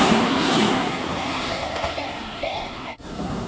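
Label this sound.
train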